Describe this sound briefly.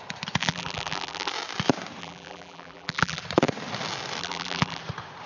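Aerial fireworks display: a dense barrage of shell bursts, sharp bangs at irregular intervals over continuous crackling.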